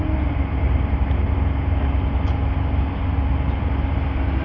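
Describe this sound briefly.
Electric motor and propeller of an Extreme Flight Edge 540 48-inch RC aerobatic plane whining in flight.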